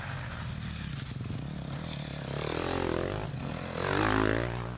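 Dirt bike engines running on a woodland trail as the riders pull away, revving up and down twice. The second rev is the loudest, as a bike passes close by about four seconds in.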